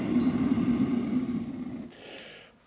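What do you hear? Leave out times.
Two long blows through a telescopic pocket bellows tube into a wood-stove fire, each a steady low hum with rushing air.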